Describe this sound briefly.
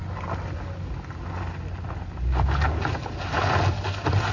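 Front-wheel-drive Daihatsu Sigra MPV climbing a steep, wet gravel-and-mud slope: the engine runs under load while the tyres crunch and crackle over loose stones.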